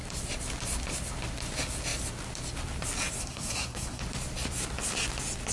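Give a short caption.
Chalk writing on a blackboard: a run of short, irregular taps and scratches as letters are chalked, over a steady low hum.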